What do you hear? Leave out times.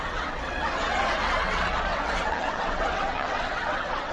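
A person laughing quietly and muffled over a steady background hiss.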